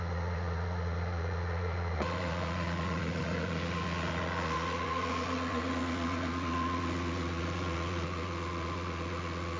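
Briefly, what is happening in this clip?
Lamborghini Gallardo V10, an Underground Racing build, idling steadily.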